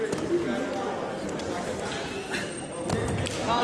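Indistinct voices of spectators and coaches calling out in an echoing gym, with a dull thump about three seconds in.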